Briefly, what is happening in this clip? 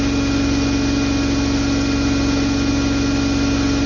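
Hoover Nextra top-loading washing machine spinning steadily at high speed: a constant-pitched motor drone over a low drum rumble and hiss, holding the same speed throughout.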